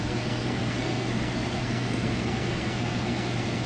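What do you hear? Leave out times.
Steady low machine hum under an even hiss.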